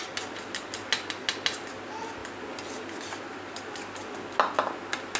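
Eggs being beaten in a plastic bowl: a utensil clicks and taps quickly and unevenly against the bowl, with a few louder knocks near the end.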